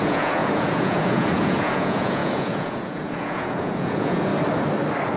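A mass of dry corn cobs pouring down a tipped metal trailer bed or chute in a steady rushing cascade.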